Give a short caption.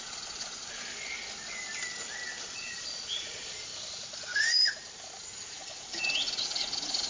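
Live-steam model steam locomotive of a garden railway hissing steam.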